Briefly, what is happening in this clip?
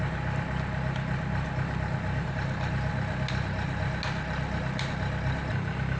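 An engine idles steadily.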